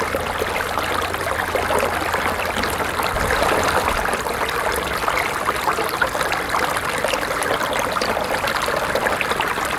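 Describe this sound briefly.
Steady running and trickling of a stream's flowing water.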